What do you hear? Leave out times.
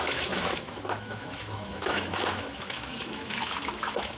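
Fan grille being scrubbed and turned by hand over a basin of soapy water: scattered splashes and drips with light clinks and knocks as the grille is handled.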